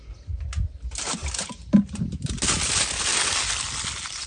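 Aluminium foil crinkling and crumpling as it is folded around a potato, with one sharp tap about two seconds in and a denser stretch of crinkling after it.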